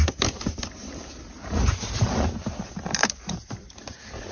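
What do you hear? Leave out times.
Hands working a wiring harness and plastic connectors under a car's dashboard: rustling and scraping with scattered sharp clicks as the yellow airbag-controller plugs are pushed in and latched.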